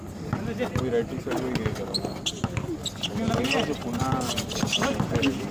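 Basketball bouncing on an outdoor concrete court, irregular sharp thuds of dribbling and play, with players' voices calling out in between.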